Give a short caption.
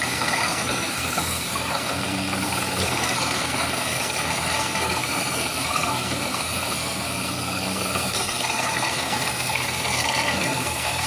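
Borewell drilling rig running steadily while drilling, its engine and drill head making a continuous mechanical noise with a strong hiss, as muddy water and cuttings flush out of the bore.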